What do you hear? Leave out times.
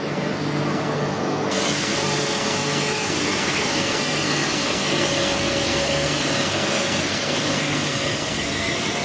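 Renfe Civia electric multiple unit running past along the platform track, its wheels and motors making a steady rumble.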